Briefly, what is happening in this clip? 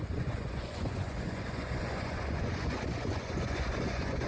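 Wind buffeting the microphone over the steady rush of sea water along a sailing yacht's hull under way.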